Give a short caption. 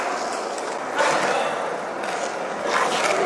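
Skateboard wheels rolling steadily on a smooth concrete floor, with several sharp board clacks and landing thuds spread through the run as tricks are popped and landed in a line.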